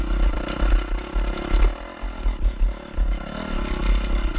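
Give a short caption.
Off-road trail motorcycle engine running and revving as the bike is ridden over rough ground, with clattering and scraping.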